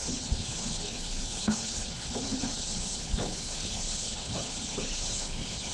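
Steady high-pitched hiss of a summer insect chorus, swelling slightly now and then. Over it come a few soft knocks and taps of a knife on a plastic table as small fish are cut up; the sharpest comes under two seconds in.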